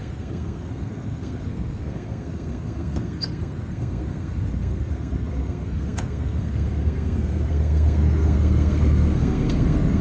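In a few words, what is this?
engine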